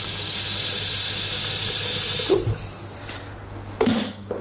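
Tap water running steadily into a kettle being filled, shut off suddenly about two and a half seconds in, followed by one sharp click a little later.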